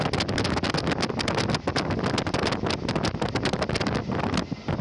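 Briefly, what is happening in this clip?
Loud wind buffeting the microphone of a phone filming from a moving vehicle, with constant crackling gusts over steady road and vehicle noise.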